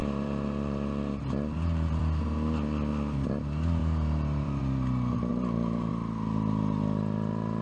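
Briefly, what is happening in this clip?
Junak M11 Cafe motorcycle engine running under way, heard from on the bike. Its pitch sinks and climbs again several times.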